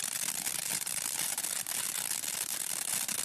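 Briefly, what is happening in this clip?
Crackling consumer firework.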